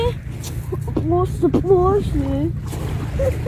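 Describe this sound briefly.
A woman laughing in several short bouts over a steady low rumble.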